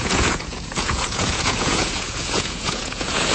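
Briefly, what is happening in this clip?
Rustling and crinkling of a white plastic protective wrap as it is pulled off a portable speaker by hand, in irregular scrunches.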